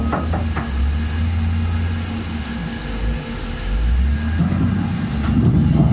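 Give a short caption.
Caterpillar wheel loader's diesel engine running under working load.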